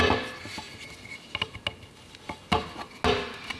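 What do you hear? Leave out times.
A small pick tool scraping and clicking against a plastic oil filter housing cap as the old rubber O-ring seals are pried off. Irregular light clicks and knocks run throughout, as the seals drop onto a steel drain funnel's grate.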